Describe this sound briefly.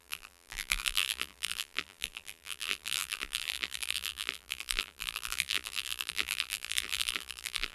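Fast, continuous typing on a KBD67Lite R2 gasket-mount mechanical keyboard with C³EQUALZ Tangerine linear switches and a polycarbonate plate: a dense, unbroken stream of keystroke clacks.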